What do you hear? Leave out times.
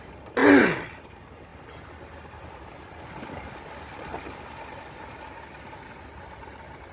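Steady running and tyre noise of a truck rolling slowly along a snow-covered forest road, heard from inside the cab.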